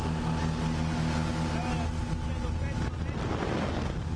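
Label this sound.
airplane engine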